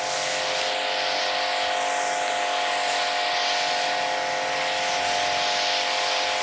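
Pressure washer running under load: a steady motor-and-pump hum over the hiss of the high-pressure jet striking concrete. The hum steps down slightly in pitch near the end.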